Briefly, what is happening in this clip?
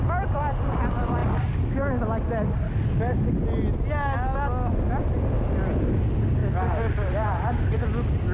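Wind blasting across the camera microphone during a tandem skydive.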